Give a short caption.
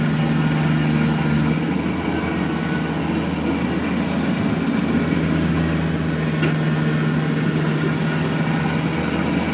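Kubota BX compact tractor's three-cylinder diesel engine running steadily while it clears snow with its front PTO snowblower, the engine note shifting a little as it works.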